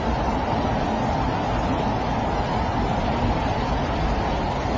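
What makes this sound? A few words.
floodwater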